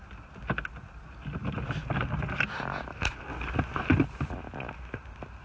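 Old shift knob being unscrewed by hand from the threaded automatic shift lever: scattered light clicks and a rubbing stretch as it turns, with one sharp knock about four seconds in.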